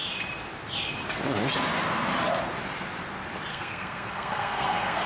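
A bird chirping over and over, short falling chirps repeating less than a second apart, with a brief rustle about one and a half seconds in.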